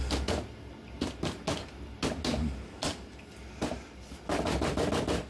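Crumpled paper towel loaded with acrylic paint being dabbed onto watercolor paper in a series of light, irregular taps, with a quick run of taps about four and a half seconds in.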